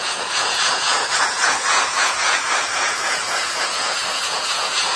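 Coarse-grit sanding block rubbed in small circles over a dried Rutland 211 refractory mortar coating on a kiln lid: a steady gritty scrape that swells and eases with each stroke.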